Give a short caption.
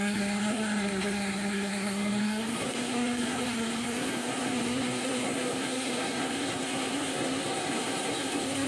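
Electric countertop blender running steadily, its motor whirring as it blends a dessert mixture.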